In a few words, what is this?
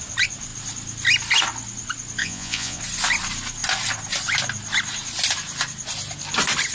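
lovebird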